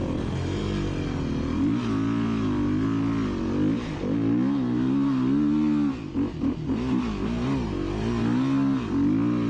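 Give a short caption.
Dirt bike engine revving up and down under load while riding up a sandy climb.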